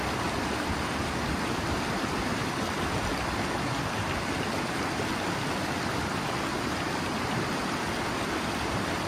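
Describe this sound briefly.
Steady rush of river water pouring over a low waterfall of rock ledges in a mountain river, churning into white water below.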